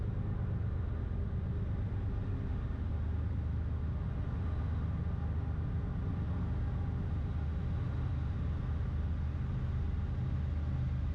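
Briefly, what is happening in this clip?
A diesel-led intermodal freight train headed by BNSF GE ES44C4 locomotives runs past, giving a loud, steady low rumble with a hum of engine tones.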